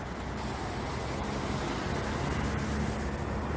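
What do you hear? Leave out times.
Steady road traffic noise on a busy multi-lane road, with a low engine rumble underneath.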